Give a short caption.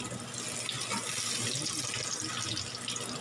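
Sweet potato pancakes frying in hot oil in a wok.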